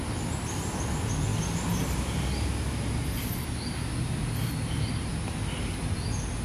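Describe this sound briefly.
Steady low background rumble of outdoor ambience, with small birds chirping now and then in short runs of quick high notes.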